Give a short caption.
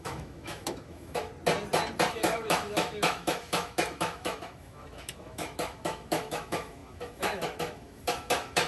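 Hammer blows on sheet-metal car body panel: panel beating to straighten crash damage.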